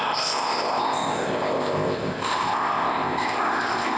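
Small rubber handball being struck by gloved hands and slapping off the front wall in a rally, a few sharp slaps with sneakers squeaking on the court floor, in a reverberant hall.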